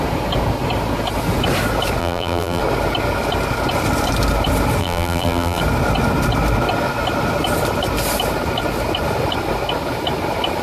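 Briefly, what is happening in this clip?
A car's turn-signal indicator ticking at an even pace inside the cabin, over the low hum of the idling engine.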